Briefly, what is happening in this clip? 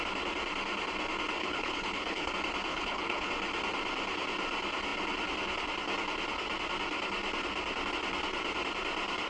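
Steady radio static hiss from a handheld spirit box sweeping through radio stations while the investigators wait for a voice to answer.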